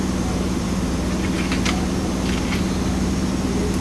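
Steady low electrical hum of room noise, with a few faint light clicks and crinkles from a carded plastic lure package being handled, near the middle.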